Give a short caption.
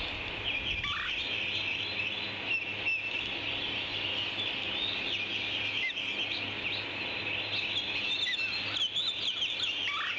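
Ospreys calling at the nest: a continuous run of rapid, high chirps, with a few short downward-sliding calls scattered through, over a steady low rumble.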